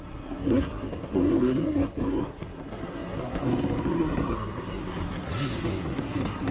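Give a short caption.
Off-road motorcycle engine being ridden along a trail, its pitch rising and falling over and over as the throttle is worked and gears change. Occasional sharp knocks and clatter cut through it.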